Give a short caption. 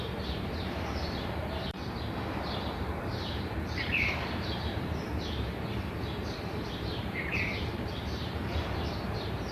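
Birds chirping over a steady low background noise: many quick chirps.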